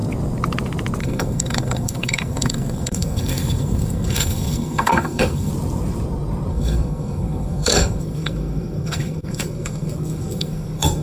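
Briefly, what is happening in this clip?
Kitchen scissors snipping half an onion into slices.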